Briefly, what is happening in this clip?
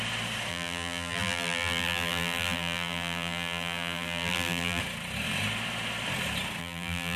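Diesel engines of a bogged-down dump truck and a small crawler bulldozer pushing it from behind, running and revving, their pitch rising and falling.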